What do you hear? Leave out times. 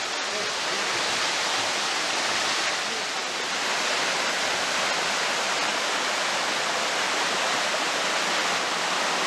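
Steady rush of water from a small waterfall cascading over rocks: a loud, even hiss-and-splash with no breaks.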